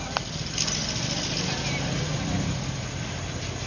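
Indistinct voices of people over steady background bustle, with a brief click about half a second in.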